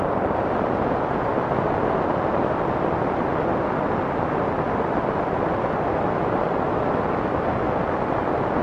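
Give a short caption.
Soft white-noise track: a steady, muffled hiss with its weight in the low and middle range and little treble, even and unbroken throughout, with no separate drops or clicks.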